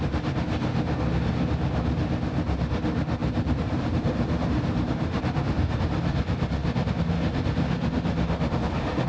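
Running noise of an Interregio passenger train heard from inside the coach: a fast, even rattle over a steady low rumble as the train rolls through the station approach tracks.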